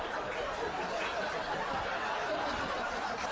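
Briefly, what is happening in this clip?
Many people laughing at once, a dense, steady wash of laughter that does not let up.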